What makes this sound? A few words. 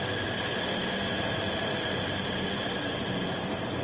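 train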